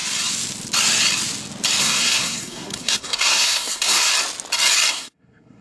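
Rake scraping and clattering through loose shingle pebbles in about six strokes, each under a second long, stopping abruptly about five seconds in.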